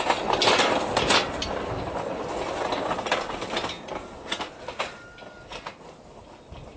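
Homemade steel wheels with straight, untapered treads rolling along a steel flat-bar track after a shove: a loud rumbling clatter with scattered clicks, strongest about half a second in and fading as the wagon rolls away.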